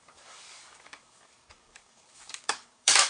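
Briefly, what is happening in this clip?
Plastic snap clips of a laptop's base cover clicking free as the cover is prised off by hand: scattered clicks.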